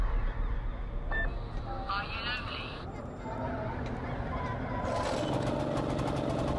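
A small engine starts up about four and a half seconds in and keeps running with a rapid, regular beat, louder than anything before it. Before it there is a low rumble, a single click and a short warbling sound.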